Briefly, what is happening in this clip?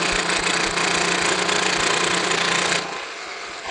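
Milling machine cutting with a dovetail cutter on a vise-held workpiece: the spindle and cut run with a steady hum and a hissing cutting noise. The sound swells in three louder passes as the table feeds the part past the cutter, with quieter stretches and a few sharp clicks between them.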